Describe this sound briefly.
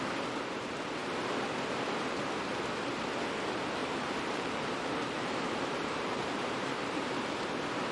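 Steady rain.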